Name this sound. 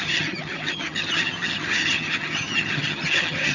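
gull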